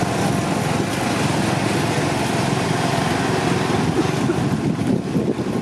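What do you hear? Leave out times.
Steady outdoor background din, like road traffic.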